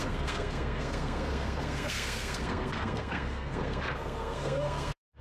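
Grapple truck engine running steadily while the grapple works over the load of logs and stump, with several knocks, a burst of hiss about one and a half seconds in and a wavering whine near the end. The sound cuts off suddenly just before the end.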